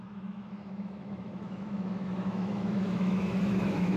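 Peterbilt 567 semi truck approaching, its diesel engine note holding a steady pitch and growing steadily louder as it nears.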